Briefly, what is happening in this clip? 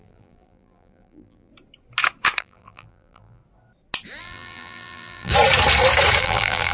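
A couple of sharp clicks.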